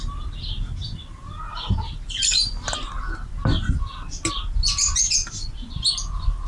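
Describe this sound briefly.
Small birds chirping repeatedly in short high calls, with a few sharp taps in between.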